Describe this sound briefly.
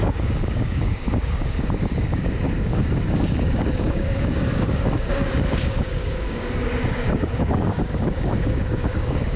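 Wind buffeting the camera's microphone as a mountain bike rolls along a paved road, a loud steady rumble. Under it, a faint hum that rises and falls slowly with the bike's speed, typical of knobby tyres on pavement.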